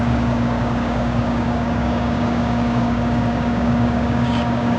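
Steady mechanical hum with one constant low tone and a noisy haze around it, unchanging throughout.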